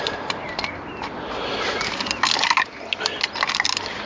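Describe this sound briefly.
Socket ratchet clicking in short runs, with metal clinks and knocks, as the four bolts of the thermostat housing on an old BMW N47 water pump are undone by hand.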